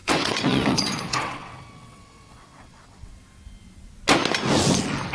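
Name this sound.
rifle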